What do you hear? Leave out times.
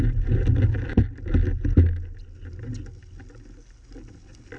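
Underwater handling noise in a speargun-mounted camera housing: a low rumble of water and movement, with several sharp knocks as the speargun's muzzle and rubber band are handled.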